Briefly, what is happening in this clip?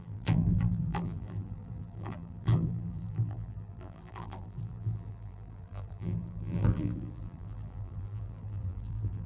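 Latch and steel side door of a dump body being worked open by hand: a series of metallic clicks and clunks.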